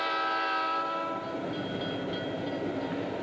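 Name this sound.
train horn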